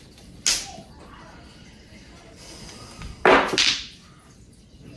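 Mahjong tiles clacking as they are played: one sharp click about two-thirds of a second in, then a louder double clack about three and a half seconds in.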